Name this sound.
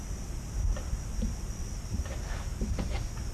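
window glass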